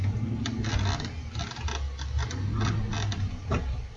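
Camera handling noise: a scatter of sharp clicks and knocks as the camera is moved, over an uneven low rumble.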